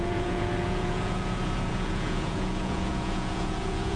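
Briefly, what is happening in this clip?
Turbocharged straight-six sports car engine accelerating hard through the gears, heard from inside the car: the pitch climbs, drops back at each upshift and climbs again, the pulls growing longer in the higher gears.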